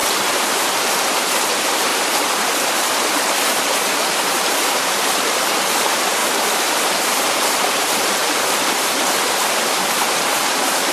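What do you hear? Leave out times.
Small rocky stream running over and between boulders: a steady, even rush of flowing water.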